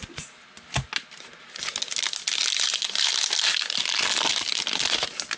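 Foil wrapper of a trading card pack crinkling as it is opened and the cards are pulled out, a dense crinkle of about three seconds starting about two seconds in. A couple of light knocks come before it, in the first second.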